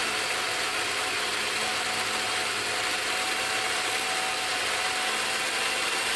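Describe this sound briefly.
Small electric mini chopper running, its blade grinding olives with thyme and a little olive oil into a paste.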